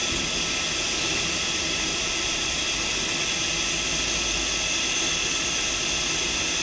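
Hot air rework station blowing a steady hiss of air onto the phone's logic board, heating it to lift a small capacitor off a donor board; the hiss stops near the end.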